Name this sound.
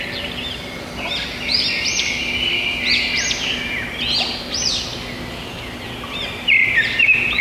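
bird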